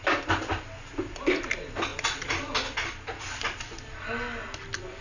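White plastic spatula stirring a wet, milky mixture of sago pearls and gelatin cubes in a glass bowl. It makes irregular clicks and scrapes against the glass, with the liquid sloshing.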